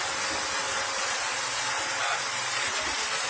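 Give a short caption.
An engine running steadily, with a low hum under a dense, even noise.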